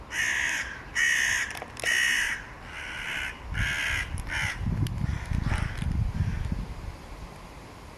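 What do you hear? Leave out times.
A crow cawing.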